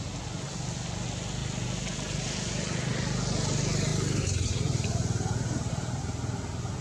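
A steady low hum, with the noise of a passing motor vehicle swelling to its loudest about halfway through and then fading away.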